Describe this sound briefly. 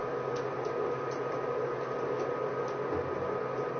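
A steady hum with a haze of room noise and a few faint ticks.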